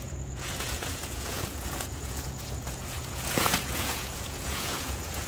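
Black plastic trash bag rustling and crinkling as it is handled around a scuba tank, loudest in a short burst about three seconds in, over a steady low hum.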